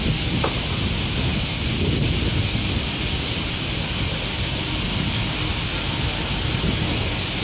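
Boeing 777 taxiing with its jet engines at idle, a steady hiss, while strong wind buffets the microphone in uneven low rumbles.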